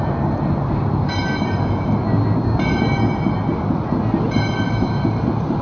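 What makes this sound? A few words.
locomotive bell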